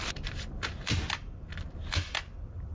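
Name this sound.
impacts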